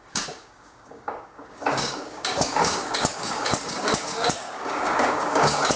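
1914 Economy Model D single-cylinder hit-and-miss gasoline engine being started, its first start: a few separate knocks as the flywheel is turned by hand, then about two seconds in it catches and runs, a fast, growing clatter of metallic knocks.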